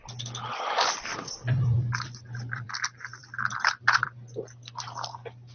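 Irregular small clicks and crunchy crackles over a steady low hum, heard through a video-call connection.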